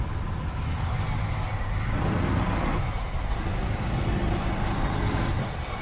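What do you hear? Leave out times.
Small fishing boat's engine running steadily at low speed, a dense low rumble.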